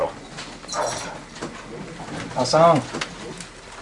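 Short, quiet bits of spoken film dialogue with pauses between them, and no other distinct sound.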